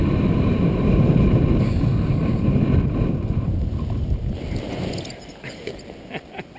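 Airflow rushing over the camera microphone as a paraglider comes in low to land; it fades away about two-thirds through as the glider slows and touches down. A few light knocks and rustles follow near the end.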